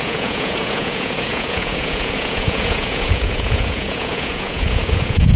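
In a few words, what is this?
rain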